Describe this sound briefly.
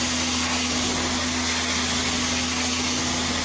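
Carpet extractor cleaning wand running: steady vacuum suction noise with the hiss of its hot-water spray, over a constant low hum, as the wand is worked across carpet tiles.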